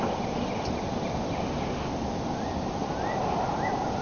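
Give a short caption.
Bird calling in three long runs of rapid, evenly spaced short notes, with a few shorter, lower runs between them, over a steady low background rush.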